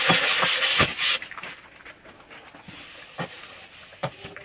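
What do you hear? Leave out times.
A rubber-gloved hand scrubbing and wiping a dirty laminate pantry shelf.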